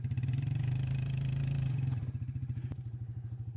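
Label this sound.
ATV engine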